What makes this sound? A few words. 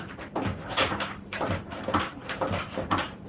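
stepper machine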